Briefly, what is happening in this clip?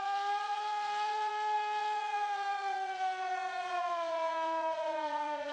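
A siren sounds one long, loud tone that rises a little in pitch.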